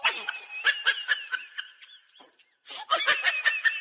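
A person laughing in quick repeated bursts. The laughter stops briefly a little past halfway, then starts up again.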